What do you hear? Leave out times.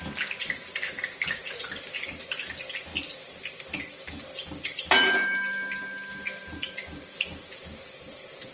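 Boondi frying.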